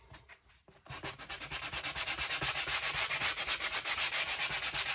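Sanding block with coarse-grit sandpaper rubbed in quick, even back-and-forth strokes along a painted wooden dollhouse wall slat, starting about a second in. The first coat of paint is being sanded nearly off to knock down the wood grain it raised.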